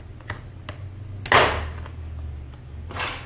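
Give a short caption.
Scattered clicks and snaps as a metal pry tool works along the case seam of an ASUS ultrabook, prying the shell apart.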